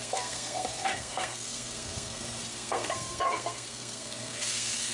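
Cheese-topped beef burger patty sizzling on a Blackstone propane griddle, a steady frying hiss. Two small clusters of short metallic rings and scrapes come in the first four seconds, and the sizzle turns brighter near the end.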